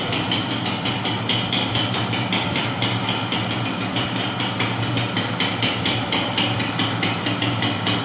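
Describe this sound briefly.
Yamaha YB 100's single-cylinder two-stroke engine idling steadily, heard close to the exhaust silencer, with a fast, even pulsing.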